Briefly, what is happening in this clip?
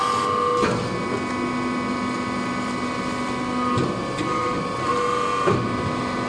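Hydraulic wood-shavings bagging press baler running.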